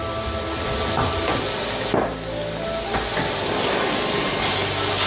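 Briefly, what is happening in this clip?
Mixed vegetables (cauliflower, shredded slaw, green onion) sizzling in a hot wok as they are tossed with tongs.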